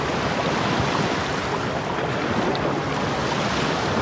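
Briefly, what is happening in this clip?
Small sea waves breaking and washing over shallow sand, heard from right at the waterline.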